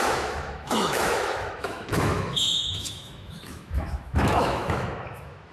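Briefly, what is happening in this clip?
Squash rally.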